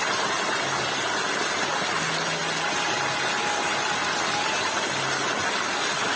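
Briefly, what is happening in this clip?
Water gushing steadily from a pipe outlet and splashing into a flooded rice paddy.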